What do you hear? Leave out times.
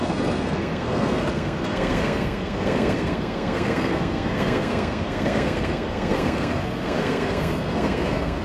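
Freight train of container flatcars rolling past at speed, its wheels clattering in a steady repeating rhythm over the rail joints. The sound is loud and continuous, with no pause.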